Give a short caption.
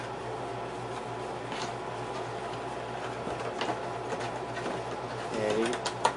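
Steady machine hum.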